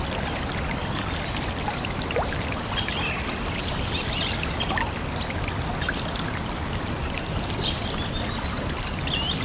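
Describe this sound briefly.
Small forest stream running and trickling over snags close by, a steady rush of water. Small birds chirp now and then over it.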